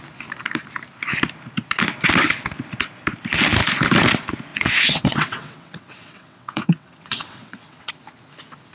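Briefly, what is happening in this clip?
Typing on a computer keyboard close to the microphone.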